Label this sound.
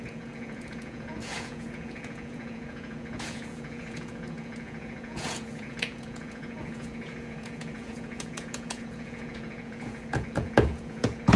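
bath bomb mold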